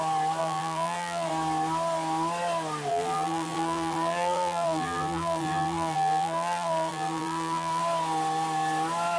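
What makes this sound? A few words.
chainsaw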